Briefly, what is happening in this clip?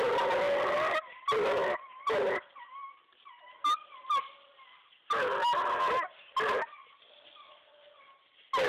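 Seven-month-old hound baying up a tree: a run of loud, drawn-out bawls.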